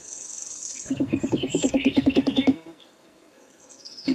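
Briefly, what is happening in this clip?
Birds chirping throughout, with three bursts of rapid, light, evenly spaced taps: a small hammer driving thin wooden posts into sand.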